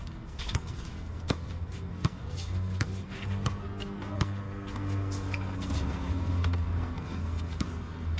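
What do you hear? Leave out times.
A basketball bouncing on an outdoor asphalt court, a string of sharp, irregular thumps as the players handle and shoot the ball.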